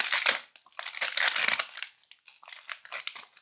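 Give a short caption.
Gift wrapping paper crinkling and tearing as a Chihuahua and a person's hands pull at it.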